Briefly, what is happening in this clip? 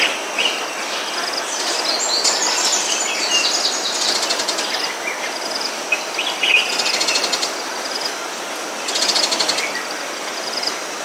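Dry-forest ambience: several birds calling and singing in repeated short phrases, over a steady high insect drone.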